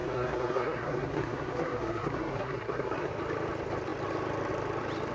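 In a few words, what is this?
vehicle engine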